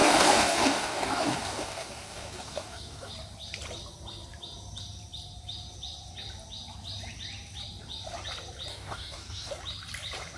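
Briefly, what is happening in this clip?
Splashing and sloshing in shallow pond water, coming in several bursts, from someone wading through it.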